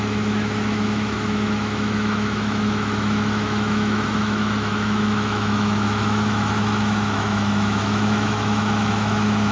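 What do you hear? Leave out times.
Caterpillar D6R XL bulldozer's diesel engine working.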